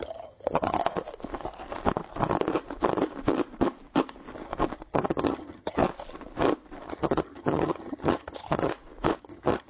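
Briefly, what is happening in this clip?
Someone biting and chewing crisp blue swirl-shaped cookies close to the microphone.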